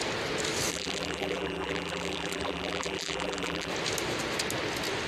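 Long willow rods being woven through upright willow stems: a steady rustle of the thin rods and branches dragging past each other, with scattered sharp clicks and snaps of twig knocking on twig, the sharpest about three seconds in.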